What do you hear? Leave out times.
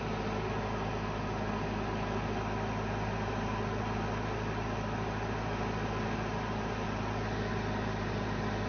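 Mathieu MC110 compact street sweeper running, its engine pitch rising and falling as it manoeuvres.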